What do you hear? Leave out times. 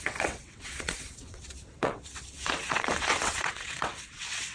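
Crumbly white pressed-powder blocks being crushed and crumbled: a continuous run of dry, crisp crunches and crackles.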